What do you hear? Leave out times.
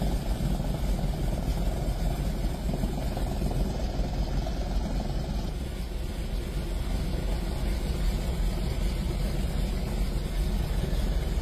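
Ford Tri-Motor's radial engines running on the ground, heard from inside the cabin as a loud, steady, low drone.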